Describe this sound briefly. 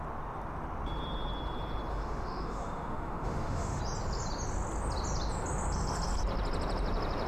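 Songbirds chirping, with a couple of held high whistles, over a steady rumble of distant highway traffic.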